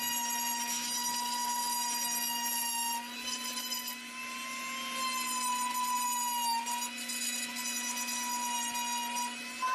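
Dremel rotary tool on a flexible shaft, spinning a teardrop-shaped bit that grinds wood to clean out carved grooves. It gives a steady high whine that wavers slightly in pitch a few times as the bit works the wood.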